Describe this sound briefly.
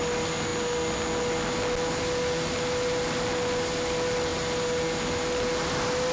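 Electric motors and propellers of a Twin Dream twin-motor RC plane running at a steady cruise: a loud, constant whine that holds nearly one pitch, with rushing air over the onboard camera.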